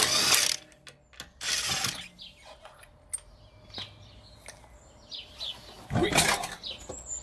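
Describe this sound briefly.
Cordless impact wrench undoing the wheel nuts, in about five short loud bursts one after another.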